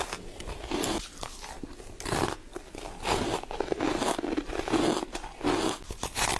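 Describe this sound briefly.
Close-miked biting and chewing of powdery ice: many irregular crunches, one after another.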